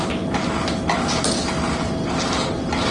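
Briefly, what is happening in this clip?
A small plastic ball rolling and rattling across a hardwood floor as a cat bats at it, with a few sharp clicks.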